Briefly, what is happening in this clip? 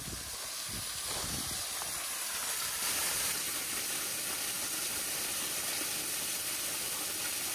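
Footsteps on the trail.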